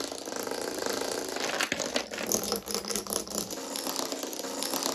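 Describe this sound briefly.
Toy dominoes toppling one after another in long chains: a fast, continuous clatter of small clicks.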